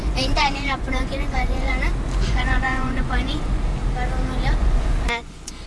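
Low rumble of a moving car heard from inside the cabin, with voices talking over it; the rumble drops away suddenly near the end.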